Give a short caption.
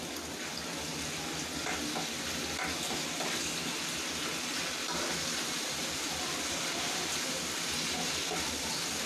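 Pasta in red sauce sizzling steadily in a frying pan on a gas stove as it is stirred.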